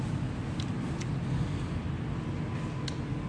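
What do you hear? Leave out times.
Steady low engine rumble of road traffic, with a few light clicks and ticks scattered through it.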